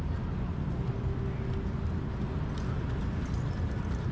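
Steady low rumble of city street traffic, with a few faint light clicks in the second half.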